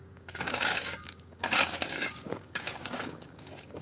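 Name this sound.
knocks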